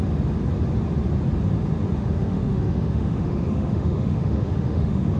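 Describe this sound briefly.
Steady cabin noise inside an Embraer ERJ-175 jet in flight: an even, bass-heavy rush of airflow and engine noise that stays unchanged throughout.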